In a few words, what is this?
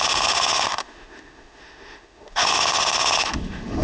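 airsoft rifle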